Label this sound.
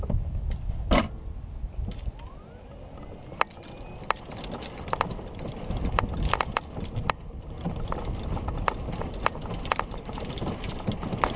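golf cart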